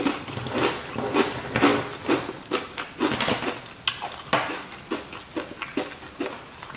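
A person chewing a mouthful of Fritos corn chip and chili close to the microphone, about two chews a second, dying away about six seconds in.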